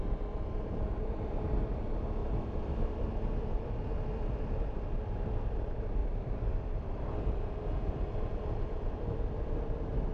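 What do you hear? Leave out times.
Triumph Tiger Explorer 1200's three-cylinder engine running at road speed, with road and wind noise.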